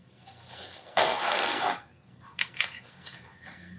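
Paper towels handled close to the microphone: a rough rustle about a second in that lasts most of a second, then a few light knocks.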